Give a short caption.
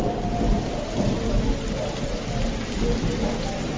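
A thunderstorm.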